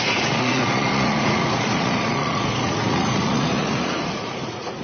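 Motorcycle engine pulling away and riding off, its note rising a little early on, then steadily fading with distance.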